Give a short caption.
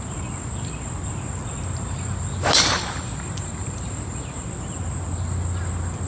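A driver striking a golf ball off the tee.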